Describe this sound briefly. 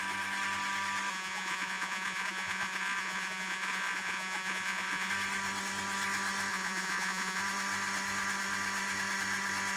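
Electric countertop blender running steadily, grinding wet chutney ingredients into a paste.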